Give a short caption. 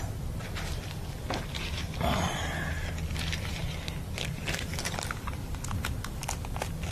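A paper parts packet crinkled and torn open by hand, with many small rustles and clicks.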